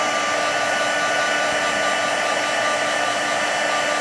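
Electric embossing heat gun blowing steadily, a continuous whoosh with a faint steady whine, as it melts embossing powder on card stock.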